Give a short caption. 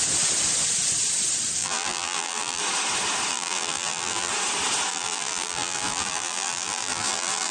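IVAC industrial vacuum system sucking wet gravel and sand up its hose, a loud steady rushing hiss of air and material.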